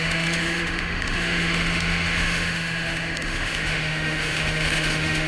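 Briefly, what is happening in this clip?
A Polaris 550 snowmobile's two-stroke twin engine runs steadily at low speed.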